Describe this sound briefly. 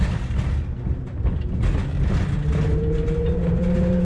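Wind and ride noise on a trike-mounted action camera while moving, a dense low rumble throughout.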